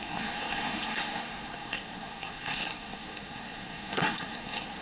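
A man chewing a mouthful of crunchy food: faint, scattered crunching clicks, with one louder crunch near the end.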